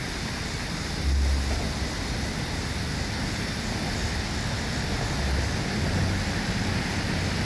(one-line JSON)
{"title": "Minnie Ha Ha Park, Sunset Hills, Missouri, USA - Minnie Ha Ha", "date": "2020-09-05 14:24:00", "description": "Ambient sounds from field below Missouri Route 30 Highway Bridge crossing Meramec River", "latitude": "38.52", "longitude": "-90.43", "altitude": "120", "timezone": "America/Chicago"}